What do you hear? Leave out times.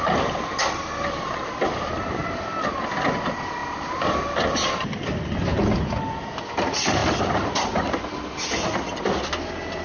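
McNeilus front-loader garbage truck on a Peterbilt chassis running, with its automated cart arm whining up and down as it lifts and empties a wheeled cart.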